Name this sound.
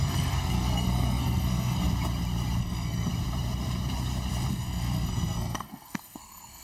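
vehicle engine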